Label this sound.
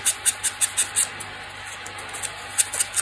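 ink blending tool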